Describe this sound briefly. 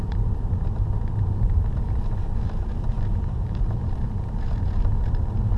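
Steady road and engine rumble inside an Audi A5 Cabriolet's cabin while driving, heard with the soft top up, with a faint whine that drifts slightly in pitch.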